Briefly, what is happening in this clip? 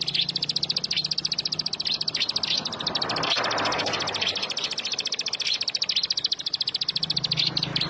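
Bar-winged prinia (ciblek) singing without a break: a rapid, high-pitched run of chirps.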